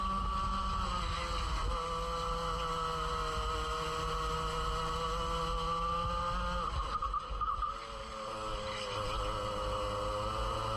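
Two-stroke racing kart engine at high revs, heard from on board. Its pitch holds fairly steady, drops as the kart slows for a corner about six and a half seconds in, then rises again as it accelerates out.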